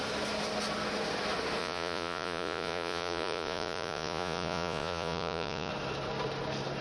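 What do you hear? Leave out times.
Escorts tandem road roller's engine running steadily: a low hum under a rough, noisy wash.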